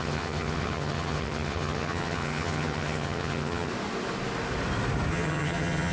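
Steady street traffic noise, with a low vehicle rumble growing louder about four and a half seconds in.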